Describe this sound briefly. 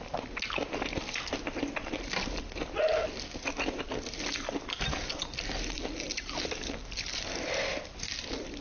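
Close-miked eating by hand: wet chewing and lip smacks of rice with paneer gravy, with many short crunchy clicks scattered throughout.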